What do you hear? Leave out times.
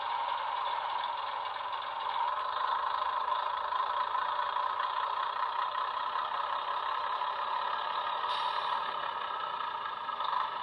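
Sound decoder in a model diesel multiple unit playing a recorded first-generation DMU diesel engine idling through a small onboard speaker.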